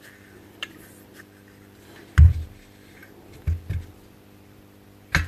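Knocks and taps of the Makita 9069 grinder's aluminium gear housing and parts being handled: one sharp knock about two and a half seconds in, two softer ones about a second later, and another sharp knock near the end.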